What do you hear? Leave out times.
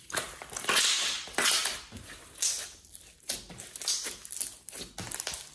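Soft slime being squeezed and pressed by hand, giving wet squishing with quick crackling pops of trapped air. It comes in several bursts separated by short pauses.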